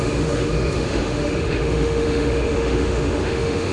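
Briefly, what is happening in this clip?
Steady hum of a stopped electric train car's onboard equipment, heard inside the passenger car. It is a constant drone with a fixed whine over a low rumble, with no change in pitch.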